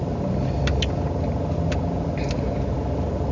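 Steady low hum of an idling car, heard from inside the cabin. Over it come a few short, sharp wet clicks of lips smacking and fingers being licked while eating.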